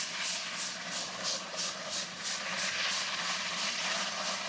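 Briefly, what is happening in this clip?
Steam locomotive working hard under load.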